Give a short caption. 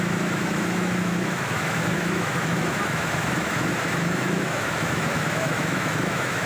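Steady rush of a lahar, a muddy flood of volcanic debris and water, heard with falling rain.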